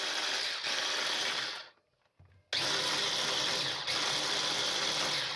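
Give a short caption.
Electric hand blender running on its chopper-bowl attachment, chopping unripe sour grapes (koruk) to a pulp.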